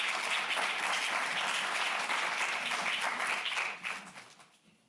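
Audience applauding, steady and loud, then dying away about four seconds in.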